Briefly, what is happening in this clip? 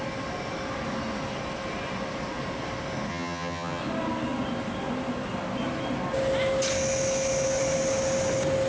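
Train noise from a JR 381 series limited express: first a low rumble inside the coach at the station.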